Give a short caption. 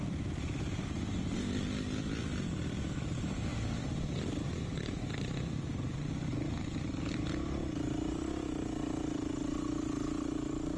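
Off-road trail motorcycle engine running at a fairly even pitch that wavers slightly.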